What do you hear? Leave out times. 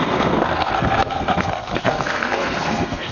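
Skateboard wheels rolling on a rough paved path: a steady gritty rumble with many small clicks over cracks and grit in the pavement.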